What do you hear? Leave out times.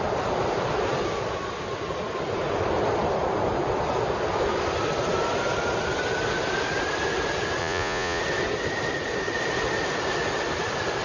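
Rushing airflow over the microphone of a hang glider in flight: a loud, steady roar that swells and eases.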